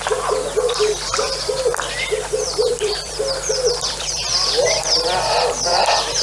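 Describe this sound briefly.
A chorus of wild birds calling: first a short run of repeated, falling call notes.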